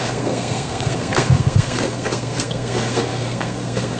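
Soft handling noise as a pressure-mapping mat is laid over a wheelchair air cushion: a few faint clicks and a short run of soft low thuds about one and a half seconds in, over a steady low hum.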